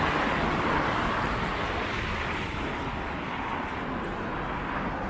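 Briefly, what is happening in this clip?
Steady road traffic: cars driving past on a wide city avenue.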